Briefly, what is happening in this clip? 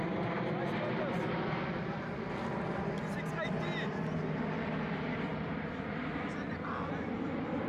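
An aircraft passing overhead.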